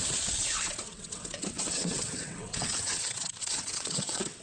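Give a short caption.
A thin plastic shopping bag rustling and crinkling as it is handled, along with plastic storage drawers being slid and handled, with scattered light knocks.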